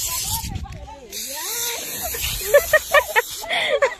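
Aerosol can of Holi snow foam spraying, a hiss that comes in several bursts, with voices in the background.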